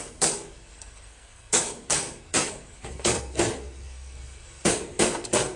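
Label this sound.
ratchet wrench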